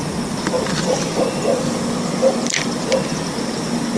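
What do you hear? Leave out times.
Spinning fishing reel being cranked to retrieve line.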